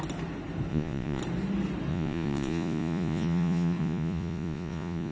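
Computer mouse clicking four times, roughly a second apart, over a steady low hum.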